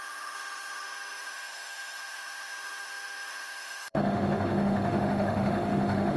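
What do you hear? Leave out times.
Milling machine spindle turning a cup grinding stone over the face of a metal workpiece: a steady whine with a high grinding hiss.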